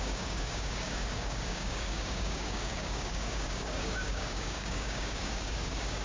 On the second floor, Chicken sounds, Zoom H6 M/S
雲林縣(Yunlin County), 中華民國, 1 February, 04:15